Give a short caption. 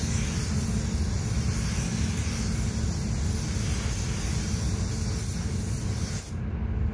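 Gravity-feed paint spray gun hissing as it lays a light coat of white base coat on a car, in several passes.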